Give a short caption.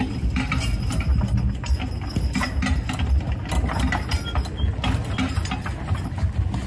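Draft horse team hitched to a log arch.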